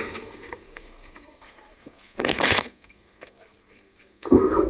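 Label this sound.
clicks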